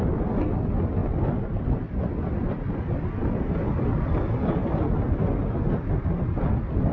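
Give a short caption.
Kia K3 (Cerato) car driving in traffic.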